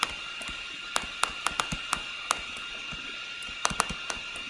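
Stylus tip tapping and clicking against a tablet screen while handwriting: about ten faint, irregular sharp ticks over a steady faint high-pitched whine.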